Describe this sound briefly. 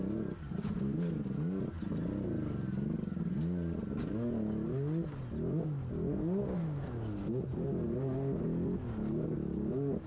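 Can-Am Maverick R UTV's turbocharged three-cylinder engine, heard from inside the cab, revving up and down over and over as it is driven through rocks, with scattered knocks and clatter from the vehicle.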